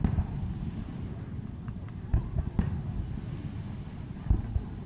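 Aerial fireworks shells bursting, about five sharp booms: two in quick succession at the start, two more about two and a half seconds in, and another near four and a half seconds.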